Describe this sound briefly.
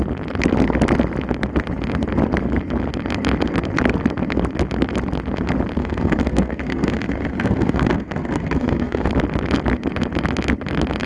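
Wind buffeting the microphone of a camera riding on a bicycle.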